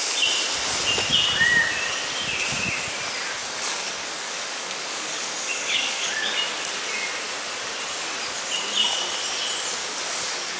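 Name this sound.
birds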